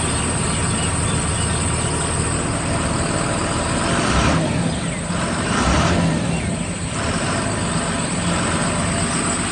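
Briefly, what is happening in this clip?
Birds chirping.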